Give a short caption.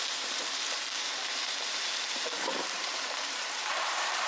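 Chicken and vegetables sizzling in an enamelled cast-iron pot and being stirred with a wooden spoon.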